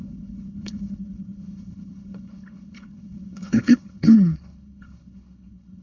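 A person chewing a mouthful of food with the mouth closed, with soft wet mouth sounds. About three and a half seconds in comes a short hummed 'mm-hmm', then a longer 'mmm' that falls in pitch.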